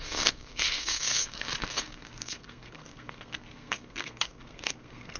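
A person biting into a large burger held in a crinkling paper wrapper: two noisy bursts of wrapper rustle and bite about half a second in, then soft chewing with small mouth clicks.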